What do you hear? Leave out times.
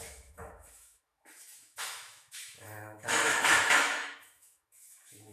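Metal cabinet door being opened.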